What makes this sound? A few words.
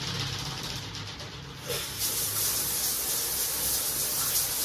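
shower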